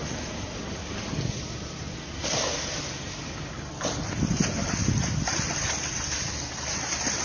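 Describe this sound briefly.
Wind rumbling on the microphone, with water splashing as a cast net hits the water and is hauled back through it.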